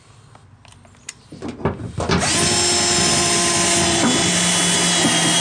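Cordless drill driving a self-tapping screw through a steel bracket into a pickup's bed wall. A few faint clicks come first; about two and a half seconds in the drill starts and then runs with a steady motor whine.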